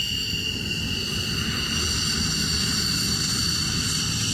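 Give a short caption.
Military jets taxiing: F-15 Eagles and an F-117 Nighthawk with their turbofan engines at low taxi power, a steady high-pitched whine over a low rumble.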